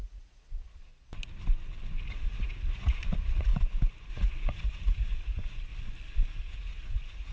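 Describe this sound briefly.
Fat bike riding over sand: loud, uneven rumble with many knocks as the bike jolts along, and wind buffeting the handlebar-mounted action camera's microphone.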